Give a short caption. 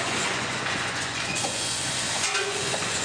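Automatic cap-and-insert assembly machine running: a steady low hum under a continuous hiss that cuts out briefly now and then, with light clatter of parts and actuators.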